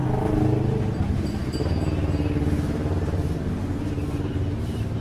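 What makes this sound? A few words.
vehicle engine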